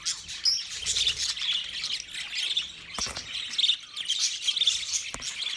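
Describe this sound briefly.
A flock of budgerigars chirping, many birds calling at once in a dense, continuous chatter of short high chirps.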